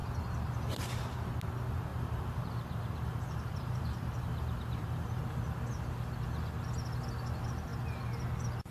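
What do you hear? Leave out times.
A golf club strikes the ball on a tee shot.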